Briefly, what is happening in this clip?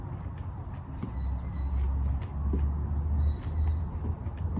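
A steady high chirring of insects, with faint scuffs and taps of sneakers stepping on a concrete patio. An intermittent low rumble comes and goes underneath.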